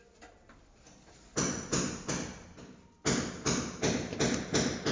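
Hammer blows: three sharp knocks about one and a half seconds in, then a quicker run of about eight, roughly four a second, from a little past three seconds.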